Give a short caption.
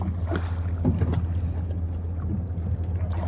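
Steady low hum beside a flats skiff, with scattered small splashes and knocks of water at the hull as a hooked tarpon swirls alongside the boat.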